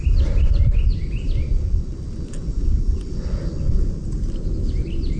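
A bird calling in quick runs of short, downward-hooked chirps, about five in the first second and a half and a few more near the end, over a low rumble.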